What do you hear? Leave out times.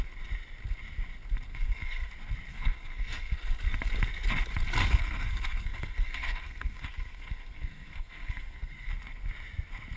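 Mountain bike riding over a dirt singletrack: wind rushing over the microphone and the tyres' rumble.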